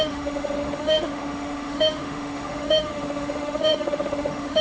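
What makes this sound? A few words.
medical monitor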